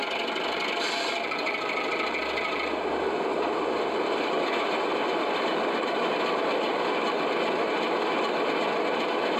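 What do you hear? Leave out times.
O gauge model train running on garden railway track: a steady mechanical rattle and whir from the locomotives and wagons.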